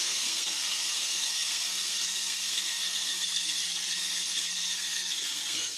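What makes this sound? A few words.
drill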